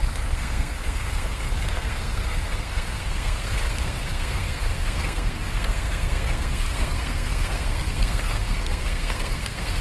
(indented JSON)
{
  "date": "2011-05-25 11:18:00",
  "description": "Brussels, Jardin du Palais des Académies - The fountain.",
  "latitude": "50.84",
  "longitude": "4.37",
  "timezone": "Europe/Brussels"
}